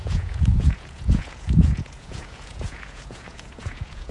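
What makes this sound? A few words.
footsteps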